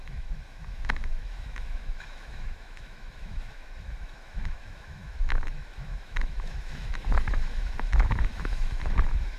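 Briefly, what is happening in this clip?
River water rushing and splashing around an inflatable kayak, with irregular sharp splashes and wind buffeting the camera's microphone.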